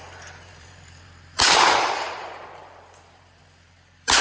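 Two handgun shots about two and a half seconds apart, each a sharp crack followed by a long echo that fades away.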